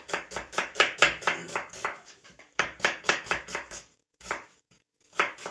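Kitchen knife slicing an onion on a plastic cutting board: quick, sharp knocks of the blade against the board, about four or five a second. The cutting comes in runs, with a short pause about halfway and a longer one shortly before the end, when it picks up again.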